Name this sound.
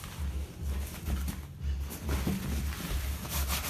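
fabric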